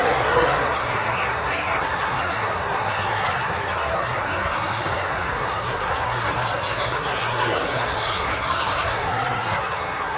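Open-field ambience: a steady hiss of outdoor air with a low rumble, and small birds chirping and twittering now and then, most often in the first two-thirds.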